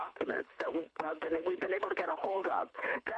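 Speech only: one person talking continuously in a radio broadcast, the voice narrow and cut off at the top like a telephone line.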